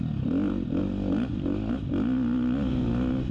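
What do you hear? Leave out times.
2013 KTM 250 XC-F four-stroke single-cylinder dirt bike engine under hard riding, revving up and down over and over as the throttle is worked. Short clattering knocks from the bike run through it.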